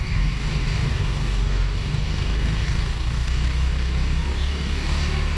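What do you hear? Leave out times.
Go-kart engine running under load through a lap.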